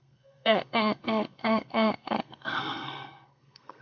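A person's voice making six short repeated syllables in quick succession, each falling in pitch, followed by a long breathy sigh.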